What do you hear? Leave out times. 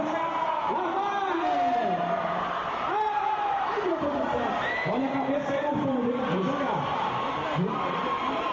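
A man speaking into a microphone over a PA, with a crowd's noise and occasional shouts behind him.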